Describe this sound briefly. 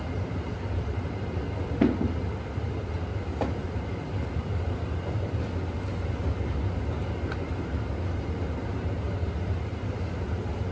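Steady low rumbling roar from a gas-fired griddle burner and a large pedestal fan, with a few short knocks and rustles as large, thin roti sheets are lifted and stacked on the griddle.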